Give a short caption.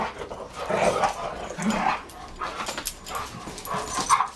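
Two dogs playing rough together, giving short repeated barks and yips. It starts almost quiet and builds.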